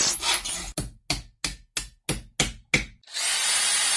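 Rasping strokes, continuous at first and then about seven short separate strokes at roughly three a second, followed about three seconds in by a steady hiss with a thin high whistle.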